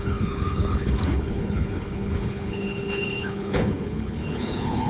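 Rear-loader garbage truck's engine running at idle with a steady hum, while trash bags are tossed into the rear hopper. Three sharp knocks come about a second in, two and a half seconds in, and loudest near four seconds.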